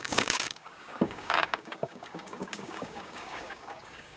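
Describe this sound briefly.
Willow branches scraping and rustling along a wooden canoe and its paddle as it pushes through an overhanging tree.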